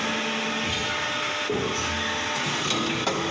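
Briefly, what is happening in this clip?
Plastic injection moulding machine running through a moulding cycle with a steady mechanical drone.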